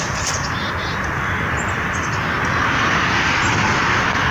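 Distant vehicle noise: a steady rushing hum that swells slightly past the middle and eases off near the end.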